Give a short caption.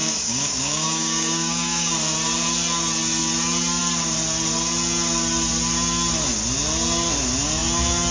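Husqvarna 545FR two-stroke brush cutter with a nylon line head cutting grass. The engine runs near full throttle throughout.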